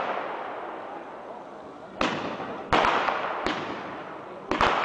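Fireworks display: aerial shells bursting overhead. The first burst comes about two seconds in, then sharp bangs near three and three and a half seconds, and two more close together near five seconds. Each bang trails off in a long, fading wash of noise.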